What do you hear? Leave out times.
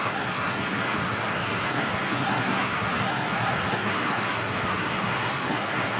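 Small electric gear motors of a toy tractor running steadily with a faint wavering whine, as its rear grader blade and cultivator drag through sand.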